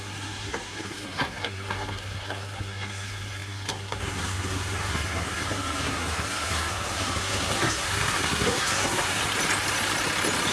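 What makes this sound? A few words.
tractor engine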